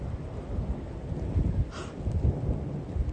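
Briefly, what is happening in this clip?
Thundersnow: thunder rumbling low and long during a snowstorm.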